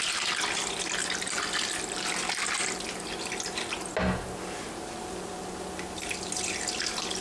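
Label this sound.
pouring pasta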